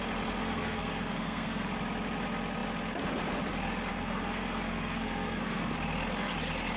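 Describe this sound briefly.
2005 JCB 3CX backhoe loader's diesel engine running, its speed rising and falling as the machine moves and works its loader arm.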